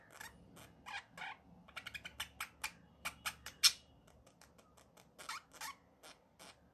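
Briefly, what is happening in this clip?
Ballpoint pen scratching and squeaking on paper as cursive letters are written: quick runs of short strokes, broken by brief pauses between letters.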